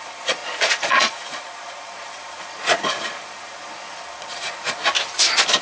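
Light, scattered taps and scratches of a pencil and steel rule on hardwood boards during marking out, the sharpest tap about a second in and a quick cluster of them near the end.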